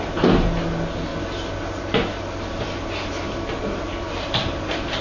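Two sharp knocks, the first about half a second in and louder, the second about two seconds in, followed by a few faint clicks, over a steady low room hum.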